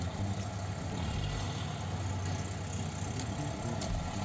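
Car engine idling, a steady low hum heard inside the cabin, with a few faint clicks over it.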